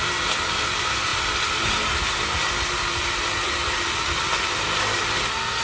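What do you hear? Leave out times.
Worx WG368E 40V cordless electric chainsaw running at speed with a steady high motor-and-chain whine as it cuts branches.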